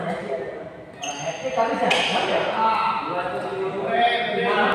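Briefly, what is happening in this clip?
People talking and calling out in the background, with sharp racket strikes on a shuttlecock at intervals during doubles badminton rallies.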